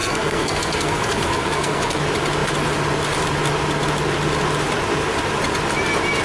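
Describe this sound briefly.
Cabin noise inside a 2002 MCI D4000 coach under way: its Detroit Diesel Series 60 engine and road noise make a steady drone.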